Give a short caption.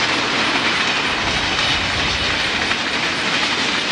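Cars of a long mixed freight train rolling past, a steady, unbroken noise of wheels running on the rails.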